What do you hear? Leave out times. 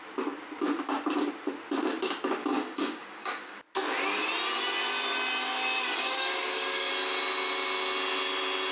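Clinks and knocks of a steel jar and lid being fitted onto a mixer grinder.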